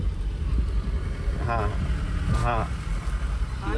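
Steady low engine and road rumble heard from inside the cabin of a moving Maruti Suzuki A-Star, with two short spoken sounds in the middle.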